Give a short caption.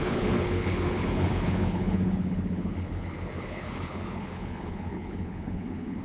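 Class 158 diesel multiple unit running past along the platform, its underfloor diesel engines running.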